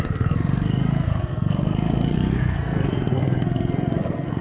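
Single motorcycle engine running under load on a steep off-road climb, its revs falling and picking up again a couple of times.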